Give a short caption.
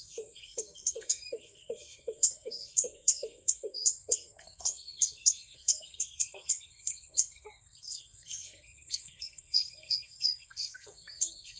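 Yellow bittern chicks peeping in the nest.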